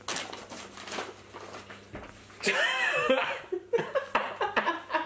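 Men laughing: breathy at first, then louder, pitched laughter from about two and a half seconds in.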